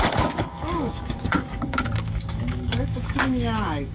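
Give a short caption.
Three sharp gunshots from a cowboy action shooter's gun.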